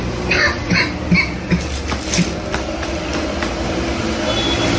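Steady low vehicle rumble of engine and road noise, with a few short vocal sounds in the first couple of seconds.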